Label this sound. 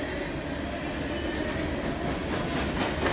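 freight train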